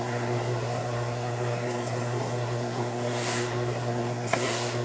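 Steady low hum under an even hiss, with two short hisses about three and a half and four and a half seconds in.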